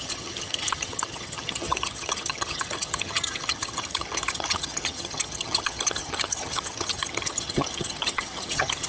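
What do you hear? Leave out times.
A dog licking and chewing wet mashed turkey from a wooden bowl close to the microphone: a steady run of small wet smacks and licks.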